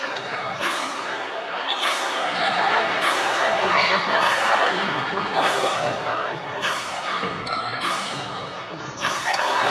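Basketball being dribbled on a hardwood court, sharp bounces about once a second, over the steady chatter of a crowd.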